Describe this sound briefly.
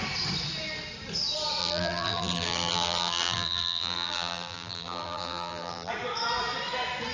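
Basketball game in a large, echoing hall: a ball bouncing on the wooden court amid indistinct shouts from players and spectators.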